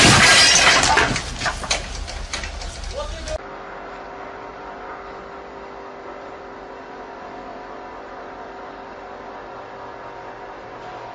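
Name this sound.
crash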